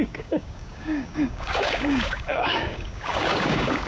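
Water splashing in two bursts as a person wades through a shallow river, with a few short voice sounds in the first couple of seconds.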